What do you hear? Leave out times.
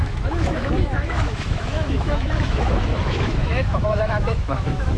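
Water sloshing and splashing around legs wading through shallow muddy water, under steady wind buffeting on the microphone, with voices in the background.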